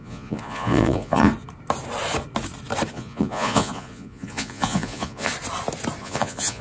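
Stiff black cardboard inserts of a headphone box being handled: card rubbing and sliding as a compartment is lifted out and opened, with scattered light taps and one sharp knock about a second in.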